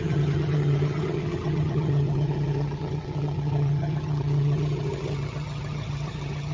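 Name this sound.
car engine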